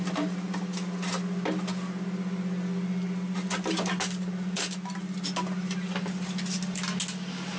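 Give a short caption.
Scattered clicks, taps and knocks as spiral steel ducting and the extractor's fittings are handled and fitted.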